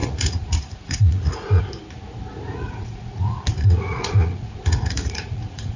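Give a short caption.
Lock pick and tension wrench working the pins of a padlock's ABUS pin-tumbler core: small, irregular metallic clicks as pins are lifted and set, with low handling thumps.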